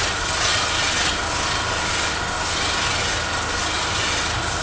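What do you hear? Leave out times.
Electric bench buffing motor running with a steady hum while a wooden pot lid is pressed against its spinning buffing wheel.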